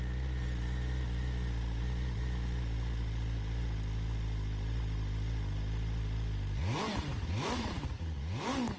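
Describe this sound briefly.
BMW S1000 RR's inline-four engine idling steadily.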